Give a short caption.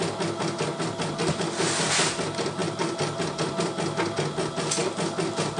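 CNY E900 computerized embroidery machine stitching out a design: a fast, even needle rhythm as the embroidery arm moves the hoop, with a few sharp clicks along the way.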